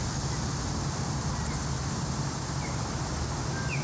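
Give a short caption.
Outdoor ambience: a steady low rumble of distant traffic under a regular high pulsing insect call.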